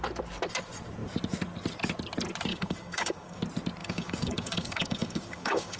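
Scattered light ticks from a small spice jar being shaken over a chicken in a stainless steel tray. About five and a half seconds in, a dense burst of metallic rattling as a wire rotisserie holder is picked up.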